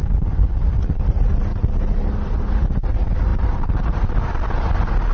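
BMW M1's straight-six engine running at speed, a steady low rumble heard under heavy wind buffeting on the microphone.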